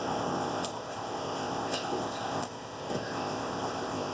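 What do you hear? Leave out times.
Steady whir of fans with a constant humming tone, and a few light clicks from battery tray hardware and connectors being handled.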